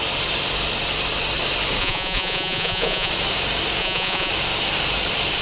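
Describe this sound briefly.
Steady, featureless hiss of the soundtrack's background noise, with no separate events; the surgical incision itself makes no audible sound.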